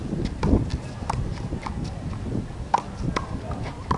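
A rubber handball being struck by hand and hitting the concrete wall and court during a rally: a string of sharp, irregular slaps, a few per second.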